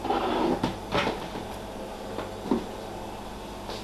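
A sharp knock about a second in and a fainter one near three seconds, like a cupboard or drawer being shut, over low room hum.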